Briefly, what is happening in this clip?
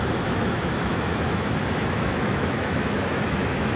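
Water from a dam's automatic siphon spillway rushing out in a steady, loud torrent of churning water. The siphons have opened by themselves because the reservoir has risen after heavy rains.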